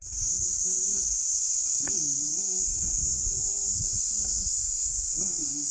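A steady, high-pitched insect drone in a pine forest, unbroken throughout. Faint distant voices can be heard under it. In the first half-second a motorcycle engine is heard, and it stops abruptly.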